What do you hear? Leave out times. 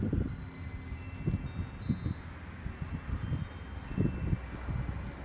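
Tube wind chime ringing in the wind, its tubes struck again and again in overlapping high tones.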